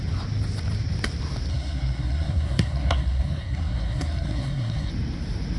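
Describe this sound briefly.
About half a dozen sharp slaps of a football being struck and caught in goalkeeper gloves.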